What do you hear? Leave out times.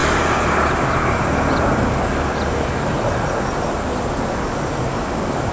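Airbus A350-900 jet engines running at low power as the airliner rolls slowly along the runway after landing: a steady rushing sound that slowly fades. A thin, steady high-pitched tone sits above it.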